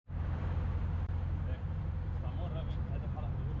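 BMW M3's V8 idling steadily through a Valvetronic Designs valved full exhaust system, with a deep, even exhaust drone.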